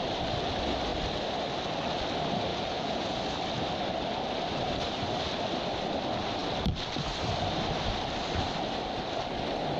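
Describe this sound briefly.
Whitewater of a Colorado River rapid rushing steadily around a kayak, heard close up with some wind on the microphone.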